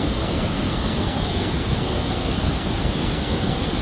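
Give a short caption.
Steady rushing of the flooded, muddy Mekong River pouring through rapids and falls.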